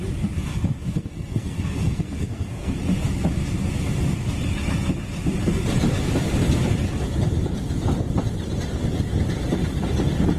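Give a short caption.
Steam-hauled heritage passenger train running, with a steady rumble and the wheels clicking over the rail joints.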